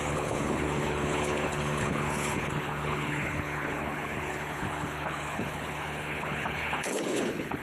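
Gunfire on a rifle range: scattered fainter shots over a steady engine hum, then one loud close shot near the end.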